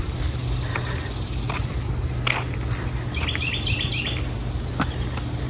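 Songbirds singing: a few short high calls, then a quick run of about half a dozen repeated high notes just past the middle. Underneath is a steady high-pitched insect drone.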